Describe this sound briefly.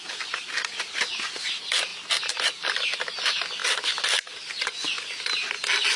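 A knife cutting and scraping thin plastic bottle, with the plastic crackling as it is bent and handled. There is a dense, irregular run of crackles and clicks, with brief lulls now and then.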